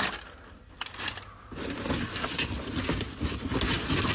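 Cardboard boxes being shifted and lifted by hand: rustling, scraping and knocking of cardboard. A short rustle opens it, there is a lull of about a second and a half, then steady handling with several sharp knocks, the loudest near the end.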